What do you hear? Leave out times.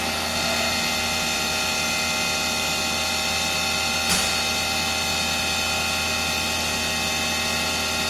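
A 1994 Fadal VMC15XT vertical machining center powered up and running, a steady low hum with several whining tones above it as the table traverses along its X axis.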